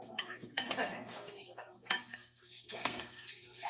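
Metal spoon and fork clinking and scraping against a ceramic plate during a meal, with several sharp clinks about a second apart.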